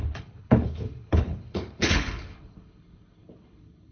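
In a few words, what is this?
knocks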